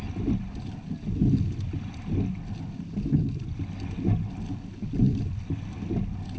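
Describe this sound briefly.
Water rushing along the hull of a quad sculling boat under way, heard as a low, uneven rumble, with wind buffeting the bow-mounted camera's microphone.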